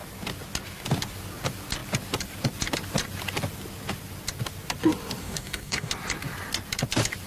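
Footsteps on a hard floor: sharp, irregular clicking steps of people walking, several a second.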